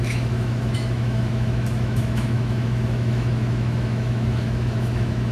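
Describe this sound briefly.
A steady low electrical hum, with a few faint clicks of a kitchen knife cutting a fish fillet against a cutting board.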